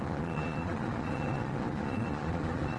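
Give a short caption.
Truck reversing alarm giving an even run of short high beeps over the steady low running of a Scania 164L 580 V8 engine, as the lorry backs up slowly.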